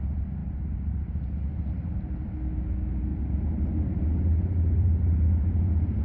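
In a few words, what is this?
motorcycle engine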